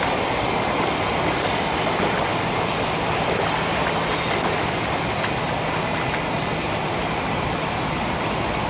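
Steady outdoor ambient noise, an even hiss with a few faint clicks.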